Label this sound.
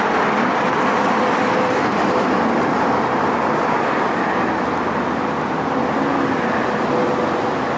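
aircraft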